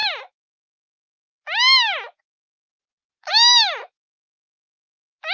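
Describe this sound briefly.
Domestic kitten meowing over and over.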